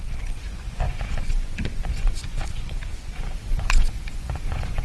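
Scattered clicks and knocks of a small striped bass being handled and unhooked from a bucktail against a plastic kayak, over a steady low rumble; the loudest knock comes near the end.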